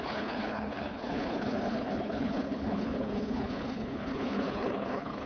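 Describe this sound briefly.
Agusta A109 BA twin-engine helicopter in flight, a steady drone of rotor and turbines.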